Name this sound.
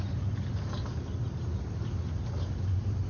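siphoned fuel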